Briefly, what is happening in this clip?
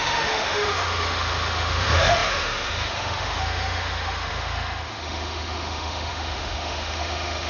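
1996 Honda Acty van's small three-cylinder engine running at idle, a steady low rumble.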